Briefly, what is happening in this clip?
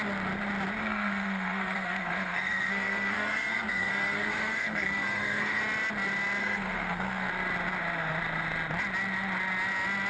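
TM K9B 125cc two-stroke shifter kart engine at racing speed, its note climbing in pitch again and again as it pulls up through the gears and dropping back between climbs.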